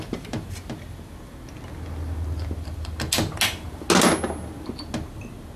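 Light metallic clicks of a screwdriver working the pushrod tube clips on a Harley Shovelhead engine. Two sharper clicks come about three and a half seconds in, then a louder metal clatter with a brief high ring just after four seconds as the screwdriver is set down on the steel bench.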